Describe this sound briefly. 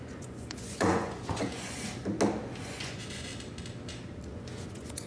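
Short handling sounds as a wrapped toy ball and its paper clue card are handled at a table: a few brief rustles and light knocks.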